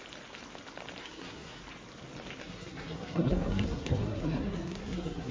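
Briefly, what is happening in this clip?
Heavy rain falling steadily, with a long rolling rumble of thunder.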